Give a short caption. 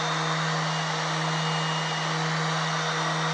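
JCB electric random orbital sander with a buffing pad, running steadily as it buffs wax into a pine table top.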